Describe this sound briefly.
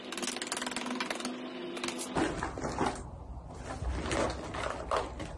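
Small cosmetic items being rummaged through and handled.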